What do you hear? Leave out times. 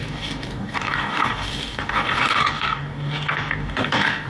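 Small white cardboard box of wireless earbuds being turned over and opened by hand: scattered scrapes, taps and clicks of paperboard.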